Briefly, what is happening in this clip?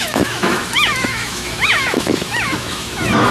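Newborn Poodle/Pomeranian puppies squeaking: a string of short, high-pitched squeals that rise and fall in pitch. Mixed in are a few soft knocks and thumps from handling.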